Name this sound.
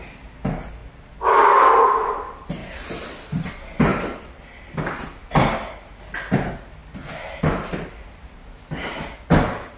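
footsteps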